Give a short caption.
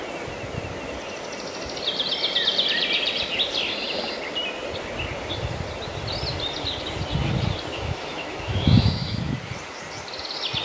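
Small songbirds singing, with repeated chirps and trills, over gusts of wind buffeting the microphone.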